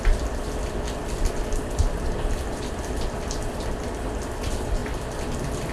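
Steady rain falling, with scattered drops ticking close by, over a low rumble and a faint steady hum.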